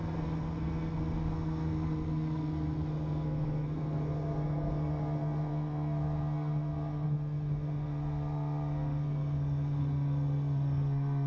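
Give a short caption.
Motorcycle engine running at a steady highway cruise.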